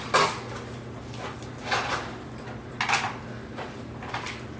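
Cats eating from plastic bowls on a tile floor: a few short, soft clicks and scrapes, spread out about a second apart, over a faint steady low hum.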